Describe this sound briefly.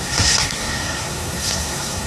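A few faint clicks as a new rusticated briar tobacco pipe is handled.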